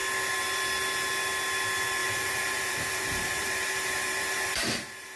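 A steady background hum with a few fixed high tones, then one sharp snap about four and a half seconds in as the RS-X7 slingshot crossbow is shot, its bands released.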